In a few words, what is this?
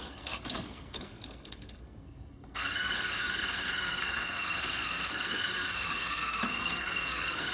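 robot motor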